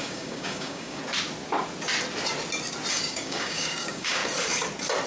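Metal spatula clinking and scraping against a non-stick skillet as it is worked under the edge of a thin pancake before turning it: a series of short sharp clicks, the loudest near the end.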